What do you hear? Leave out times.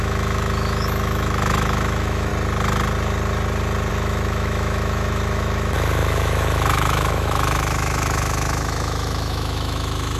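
HT08 mini excavator's small engine running steadily.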